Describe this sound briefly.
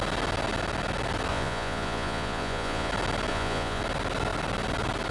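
Loud, steady cabin noise of a tour helicopter in level flight: rotor and engine noise heard from inside the cabin, even throughout.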